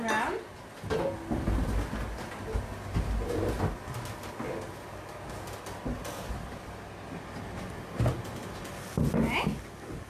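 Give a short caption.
Kitchen clatter: pots, pans, plates and cutlery knocking and clinking on and off.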